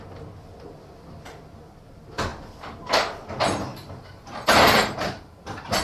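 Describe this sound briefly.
1915 Ringhoffer tram standing at a stop.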